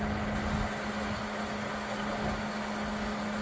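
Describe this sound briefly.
Diesel tractor engine idling steadily.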